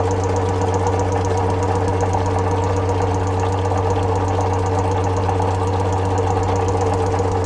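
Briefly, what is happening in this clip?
Home-built 12-volt Adams-type pulse motor driving a small diaphragm-style pressure water pump through a reduction gear: a steady mechanical hum with fast ticking and pump chatter.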